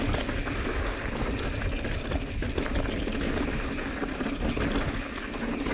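Mountain bike riding rocky dirt singletrack: tyres rolling and crunching over dirt and stones, with the bike rattling over the bumps and wind buffeting the microphone.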